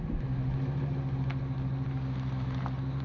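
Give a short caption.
Ford F-350 Super Duty service truck's engine idling while it maneuvers, its pitch stepping up and down a few times as the driver eases on and off the throttle.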